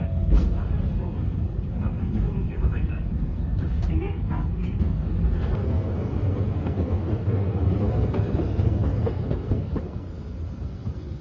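Inside a city streetcar under way: the steady low rumble of the running car, with a sharp knock about half a second in.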